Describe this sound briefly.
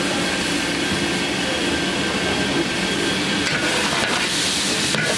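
Ground meat frying and sizzling in a large aluminium pot as a long metal spatula stirs and scrapes through it.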